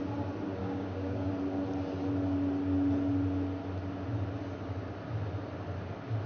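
A steady, low droning soundtrack: one held tone over a dense rumble, with no speech.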